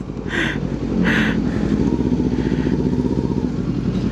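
Kawasaki Ninja 250 parallel-twin engine idling steadily with an even, fast pulse. Two brief hisses come about half a second and a second in.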